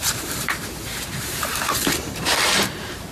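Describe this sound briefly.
Light rustling and small clicks of clear polymer stamps and their plastic backing sheet being handled, with an acrylic stamp block on paper.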